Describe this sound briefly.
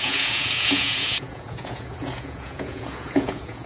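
Chana dal and sugar sizzling in a hot stainless steel pan while being stirred with a spatula, as the sugar cooks into the puran filling.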